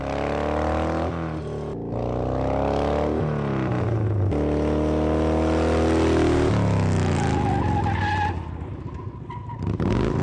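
Recordings of a 1986 Harley-Davidson Heritage motorcycle's V-twin engine approaching and passing, several clips played back to back. The engine note climbs through the revs and drops away again and again, and the playback cuts off suddenly near the end.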